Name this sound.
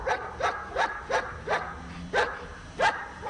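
dog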